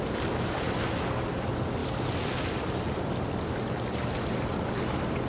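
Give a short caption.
Steady sea-shore ambience: an even low hum under wind and water noise.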